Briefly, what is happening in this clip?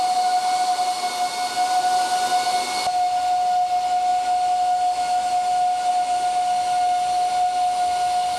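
The wing's 30 mm electric ducted fans (QX1611 6000 kv motors) running inside its internal ducting, a high whine over a hiss of rushing air.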